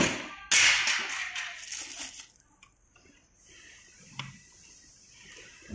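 Hard knocks and crackly rustling of plastic wrapping film as the wrapped furniture part is handled, strongest about half a second in and fading out after a couple of seconds. Then a few light clicks and a soft thump as the Allen key works on the bolt.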